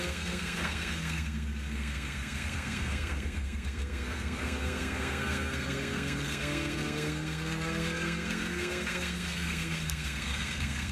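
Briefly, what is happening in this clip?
Onboard sound of a Honda-engined front-wheel-drive race car lapping an oval.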